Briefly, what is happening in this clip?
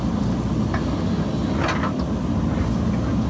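JCB backhoe loader's diesel engine running steadily as it digs into a hillside, with scattered sharp knocks and clanks from the digging.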